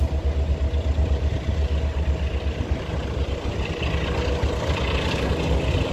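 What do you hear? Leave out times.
Diesel freight locomotive approaching along the track, over a steady low rumble.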